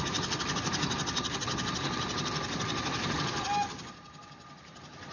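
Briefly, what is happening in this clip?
1901 Burrell 7 nhp compound traction engine under way on the road, heard from its footplate: steady mechanical running noise.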